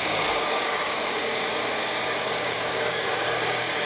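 Ridgid abrasive cut-off chop saw cutting through a steel tube: a steady grinding of the disc in the metal.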